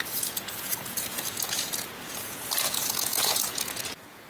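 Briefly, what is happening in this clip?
Crinkly material being crumpled and handled.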